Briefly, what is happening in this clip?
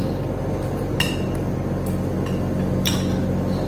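Stainless spoon and fork clinking against a plate of rice and chicken during eating.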